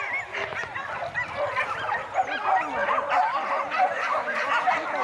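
A pack of hunting dogs barking and yelping, many short overlapping calls at once.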